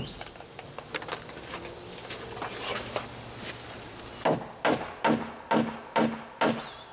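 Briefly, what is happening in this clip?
Wooden joists knocking as they are handled and set into their hangers, with scattered knocks.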